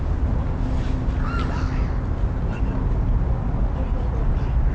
Schiffsteg, warten auf Überfahrt, Luino - Cannobio
Schiff, Luino-Cannobio, Winteratmosphäre, Möven, Motorengeräusche, Wartende, Passagiere